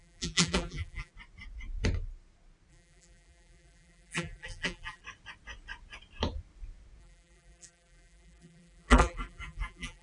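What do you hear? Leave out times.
Small phone parts and tools being handled on a silicone repair mat during a Redmi Note 9 Pro repair: scattered clicks and taps of plastic and metal pieces being picked up and set down, some in short rattling runs.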